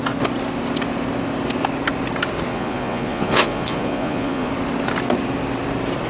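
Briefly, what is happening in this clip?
Small machined aluminium parts handled on a bench: a scatter of light clicks and taps.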